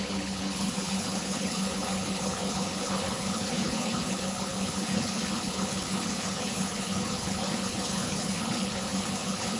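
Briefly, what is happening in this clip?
Belt grinder running steadily, its electric motor and belt giving a constant hum.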